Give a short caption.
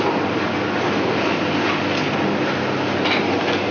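Bakery dough machinery running with a steady mechanical hum and rumble.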